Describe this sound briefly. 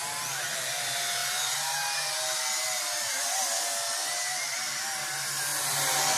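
Apex toy quadcopter's motors and propellers buzzing in flight, the pitch wavering up and down as it is steered.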